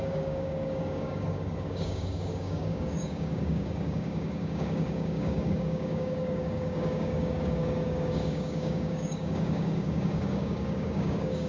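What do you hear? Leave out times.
Mercedes-Benz O405GN articulated bus running, a steady low drone with a high whine that holds.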